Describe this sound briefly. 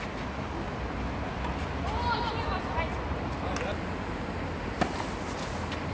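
Tennis ball struck by junior players' rackets during a rally on a clay court.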